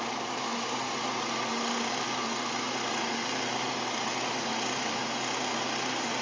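Electric heat gun running steadily: a rush of blown air with a low hum from its fan motor.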